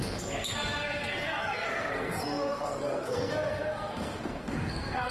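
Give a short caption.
Basketball being dribbled on a hardwood gym floor among the voices of players and spectators, with short high squeaks of sneakers on the court.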